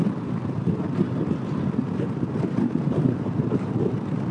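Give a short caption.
Steady wind noise on the microphone mixed with road noise from a 2015 Honda PCX150 scooter cruising at highway speed. The sound is an even, unbroken rush with no distinct engine note standing out.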